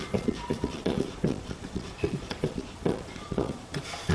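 Hand screwdriver tightening the screw of an old-work wall-plate bracket in drywall: a run of small irregular clicks and scrapes as the bracket's rear tab draws forward and snugs against the wall. A slightly louder knock or two near the end.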